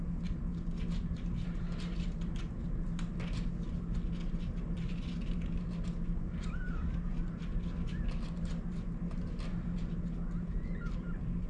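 Newborn kittens giving a few short, thin high squeaks, once partway through and several times near the end, over soft clicking and rustling in the bedding where the mother cat lies with them. A low steady hum runs underneath.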